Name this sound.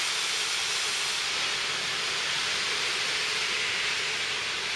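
steam locomotive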